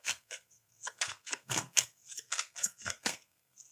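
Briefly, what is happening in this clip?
A deck of tarot cards being shuffled by hand: bursts of rapid crisp clicks as the cards run together.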